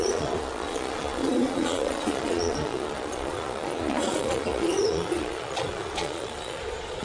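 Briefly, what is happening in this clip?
A rotating stainless-steel seasoning drum tumbling roasted corn puffs while they are coated with masala.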